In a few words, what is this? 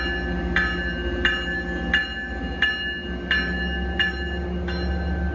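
locomotive bell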